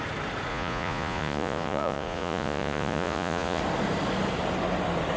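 Traffic noise from vehicles driving past: a steady, even rush of engine and tyre sound.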